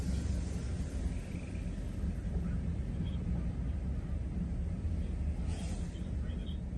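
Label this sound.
car and rain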